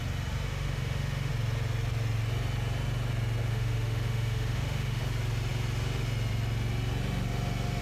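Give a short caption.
Triumph Bonneville America LT's 865cc parallel-twin engine running steadily at idle.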